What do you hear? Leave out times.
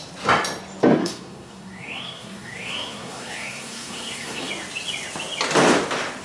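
A songbird singing three bouts of quick rising chirps, mixed with scattered knocks and clatter of tools and gear being handled on a workbench.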